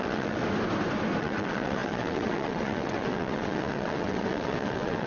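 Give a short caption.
Steady cabin noise of a car cruising along a highway, tyres and engine running at an even speed, with a low steady hum, heard from inside the car.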